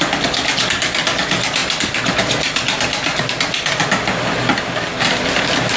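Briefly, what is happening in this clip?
Metal wire whisk beating barbecue sauce in a plastic bowl.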